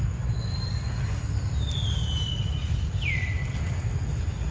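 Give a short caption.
Outdoor background noise, a steady low rumble, with a few faint high calls that fall in pitch.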